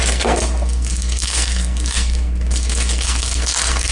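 Plastic crinkling and rustling as trading cards in plastic sleeves and top loaders are handled: a few short, soft rustles over a steady low hum.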